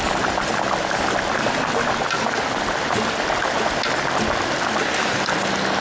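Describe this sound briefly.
A pot of chicken soup in coconut water bubbling steadily at a simmer, a dense patter of small bubbles with a few sharper clicks.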